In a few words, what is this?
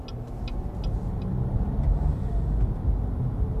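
turn signal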